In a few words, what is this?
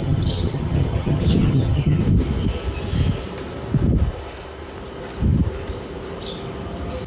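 birds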